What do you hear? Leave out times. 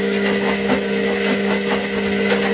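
Zanussi Lindo300 washing machine's drain pump humming steadily while pumping water out, with light gurgling clicks.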